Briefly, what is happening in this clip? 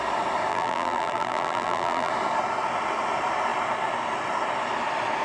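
MAP gas torch burning steadily with a constant rushing hiss, its flame played on the steel rear differential housing of a Toyota Tundra to burn out leftover oil and impurities before welding.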